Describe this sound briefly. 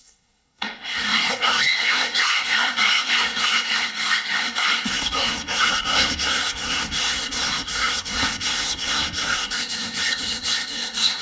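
Hand file rasping over the brass end cap and wooden handle of a cleaver. First a long run of quick, close-together strokes.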